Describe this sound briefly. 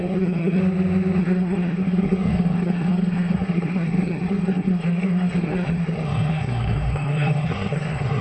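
Small camera drone's electric motors and propellers whining steadily in flight, heard close up through the onboard camera.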